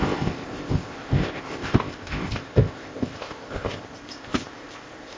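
Irregular knocks, clicks and rustling of a person rummaging among gear and moving about a small room, dying away after about four and a half seconds to a faint steady hum.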